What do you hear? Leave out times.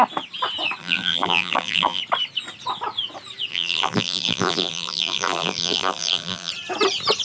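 Ayam kampung chickens: month-old chicks peeping continuously in quick, high, falling cheeps, over hens clucking and many short, sharp knocks.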